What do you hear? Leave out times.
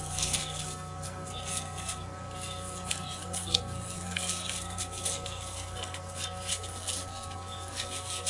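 Grosgrain ribbon being folded and pinched between the fingers, rustling with many short scratchy ticks, over a steady background hum.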